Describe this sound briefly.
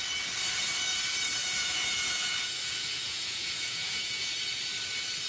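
Bandsaw motor running with a steady hum.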